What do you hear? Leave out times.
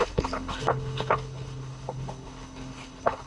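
A sheet of heavy 250 g paper, just pulled off a gel printing plate, rustling and crackling as it is handled. A handful of sharp clicks come through it.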